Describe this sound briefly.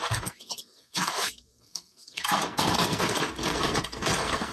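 Packaging being cut and torn open by hand.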